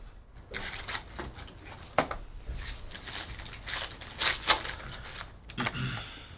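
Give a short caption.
Trading-card packaging being opened by hand: a cardboard mini box torn open and a foil-wrapped pack crinkling and tearing. Many small clicks and taps of hands on the packaging run throughout, with several short rips.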